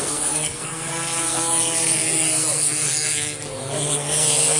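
Touring race cars' engines running at speed on the circuit, one steady engine note with many overtones, growing a little louder near the end.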